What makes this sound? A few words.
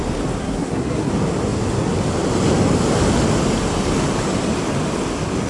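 ocean waves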